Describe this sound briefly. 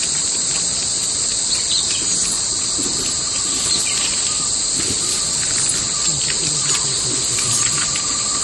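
Steady high-pitched chorus of insects droning without a break, with scattered faint clicks.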